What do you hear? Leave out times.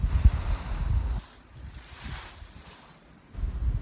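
Wind buffeting the microphone in gusts.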